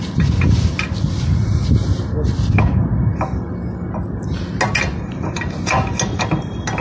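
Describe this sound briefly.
Irregular sharp metallic clinks and knocks of tools and metal parts being handled, over a low steady hum.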